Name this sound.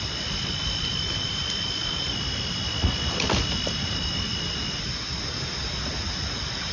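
insects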